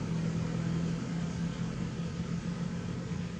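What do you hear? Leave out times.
Motor vehicle engines passing by.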